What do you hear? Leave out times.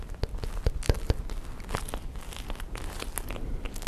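Close-miked crinkling and crackling from squeezing and handling a squishy toy shaped like an ice cream, with runs of quick, sharp taps.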